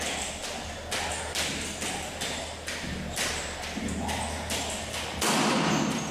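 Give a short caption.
Skipping rope during a sprint interval.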